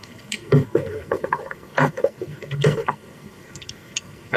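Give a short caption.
Small clicks, taps and light rattles of the parts of a model steam locomotive being handled and fitted together by hand. The clicks come irregularly, in a few busier clusters.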